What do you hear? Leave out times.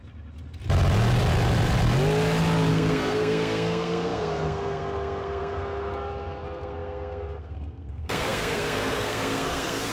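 Drag-racing cars at full throttle: engines rev up and hold a high pitch in several loud runs that begin and end abruptly, over a steady low rumble.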